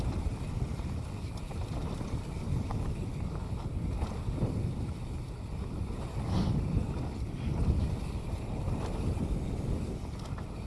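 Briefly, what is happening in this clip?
Wind buffeting an action camera's microphone, mixed with the rumble of a mountain bike rolling fast over a dry dirt trail, with a few sharper knocks over bumps.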